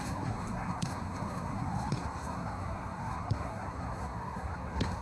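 Steady open-air background noise broken by four sharp thuds of footballs being struck, about a second or so apart and irregular, the last and loudest about five seconds in.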